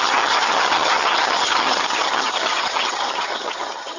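Audience applauding, a dense clapping that fades out steadily over the last couple of seconds.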